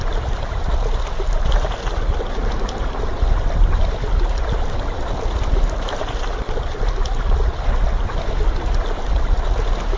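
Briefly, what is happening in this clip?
Steady ambience of rushing, stream-like flowing water with a low rumble underneath.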